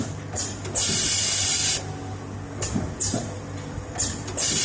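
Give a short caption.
Servo-driven double-spindle thread tapping machine cycling automatically as it taps T sleeve nuts: a steady low hum with repeated sharp air hisses.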